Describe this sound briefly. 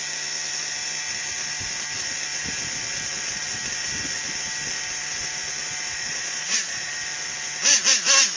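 Radio-controlled monster truck's motor whining and revving.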